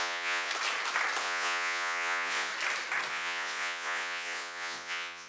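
Audience applauding: a dense patter of many hands clapping that holds steady and then fades away near the end.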